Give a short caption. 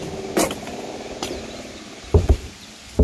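Footsteps walking down a wooden plank ramp and onto a flagstone path.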